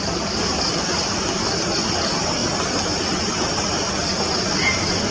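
Steady, high-pitched chorus of insects, a continuous even buzz with no breaks, with one faint short chirp a little before the end.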